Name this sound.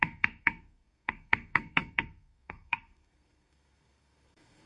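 mallet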